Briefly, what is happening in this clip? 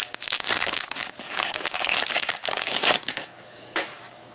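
Foil wrapper of an Upper Deck SP Game Used hockey card pack being torn open and crinkled by hand.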